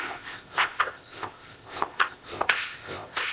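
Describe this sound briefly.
Hand tool striking timber over and over.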